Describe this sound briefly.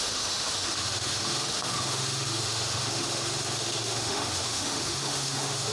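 Weevil grubs (đuông) frying in hot oil in a wok.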